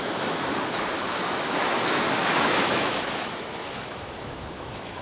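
Ocean surf breaking and washing in the shallows, one wave swelling to its loudest about halfway through and then fading away.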